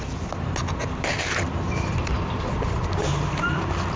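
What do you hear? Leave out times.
Cardboard and plastic packaging being handled while a box of bicycle parts is opened: scattered light clicks and taps with a few short rustles.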